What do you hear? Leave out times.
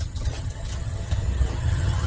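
Aluminium foil crinkling and crackling as wooden ice cream sticks are poked through it into a popsicle mould, in irregular short crackles over a steady low hum.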